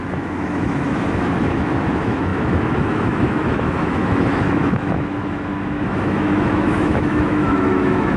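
Yamaha XMAX 250 maxi-scooter's single-cylinder engine running steadily at cruising speed, a low buzzing hum under a rush of wind and road noise.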